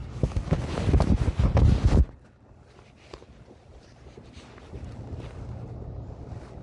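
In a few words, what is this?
microphone noise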